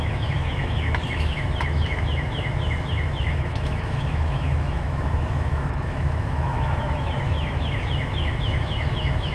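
A bird singing two quick runs of short, falling chirps, one near the start and one about two-thirds through, over a steady low rumble.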